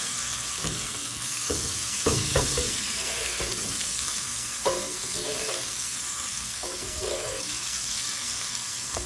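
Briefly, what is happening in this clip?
Steak searing in butter and oil in a hot skillet, sizzling steadily.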